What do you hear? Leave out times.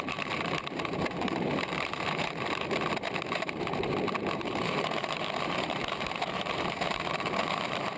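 Longboard wheels rolling fast down an asphalt street, picked up by a camera mounted on the board's nose.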